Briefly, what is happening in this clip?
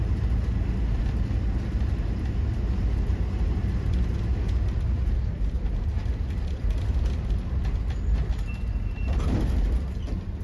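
Bus engine running with steady road rumble as the bus travels.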